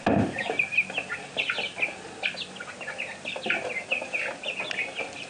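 Young chickens clucking and peeping in short, high calls. A single loud knock comes about a third of a second in.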